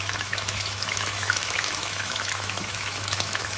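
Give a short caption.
Long green peppers frying in hot oil in a nonstick pan: a steady crackling sizzle with many small pops, as wooden spoons turn them in the pan.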